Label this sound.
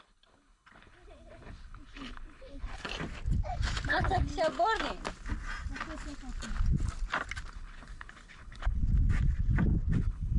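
hand saw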